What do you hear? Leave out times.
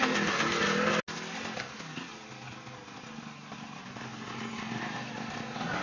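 Petrol brush cutter engine running under load as it trims grass, its speed rising and falling as the cutting head swings through the weeds.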